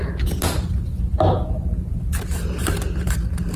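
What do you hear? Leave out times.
Paper crinkling and rustling as hands squeeze a rolled paper tube closed to hold a glued seam.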